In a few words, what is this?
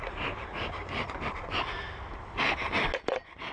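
bee smoker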